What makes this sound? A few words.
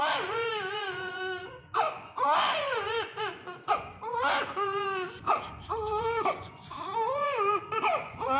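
baby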